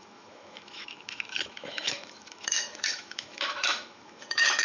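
Small metal putty tins and their lids clinking and tapping as they are handled: a string of sharp, irregular clicks, with a louder cluster of clinks near the end.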